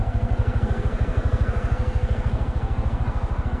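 Bajaj Dominar 400's single-cylinder engine idling with a steady, rapid pulse.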